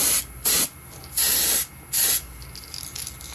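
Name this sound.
airbrush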